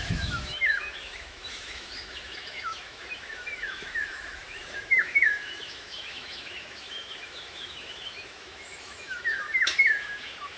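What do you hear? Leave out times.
Small birds chirping on and off.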